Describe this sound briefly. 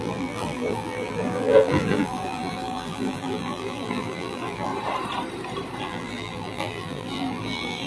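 JCB tracked excavator moving through wet mud, its diesel engine running under a rushing noise of mud and water.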